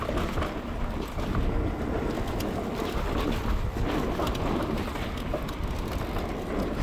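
Pole Voima mountain bike rolling down a dry dirt singletrack: steady tyre noise over dirt and loose gravel, with wind buffeting the helmet or handlebar camera's microphone. Light clicks and rattles from the bike come through now and then.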